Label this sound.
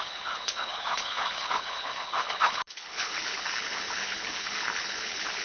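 gas stove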